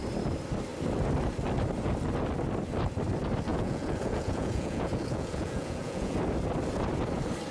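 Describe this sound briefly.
Passenger train running at speed, heard from an open carriage window: a steady rumble of wheels on the rails mixed with wind buffeting the microphone.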